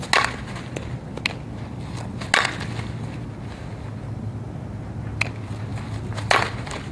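A fastpitch softball bat striking the ball on slap swings: three sharp, ringing cracks, the first right away, then about two seconds later, then about four seconds after that, with a few faint clicks between.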